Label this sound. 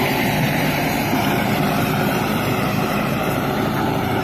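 tractor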